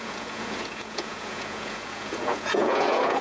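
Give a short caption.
Inside a jeep's cabin on a rough dirt track.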